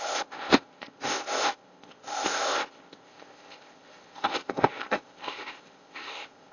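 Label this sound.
cordless drill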